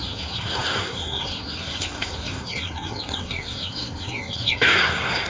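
Birds chirping: many short, falling chirps in quick succession, thinning out near the end, with a brief rustle about four and a half seconds in.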